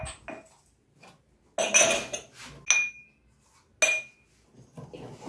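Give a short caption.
Glassware being handled and set down: a string of sharp clinks, each with a brief glassy ring.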